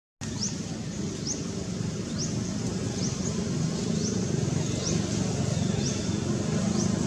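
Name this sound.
bird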